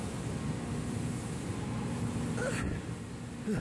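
Steady low mechanical hum, with a few short vocal sounds from a man in the last second or so.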